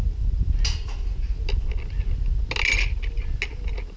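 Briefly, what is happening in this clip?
Small metallic clicks and clinks as a cutting disc and its flange nut are handled and fitted by hand onto a cordless angle grinder.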